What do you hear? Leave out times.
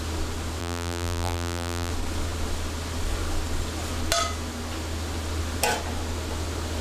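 Commercial kitchen at work: a steady hum and hiss, with about seven sharp metallic clinks of a metal ladle and utensils against stainless pots and pans at irregular intervals.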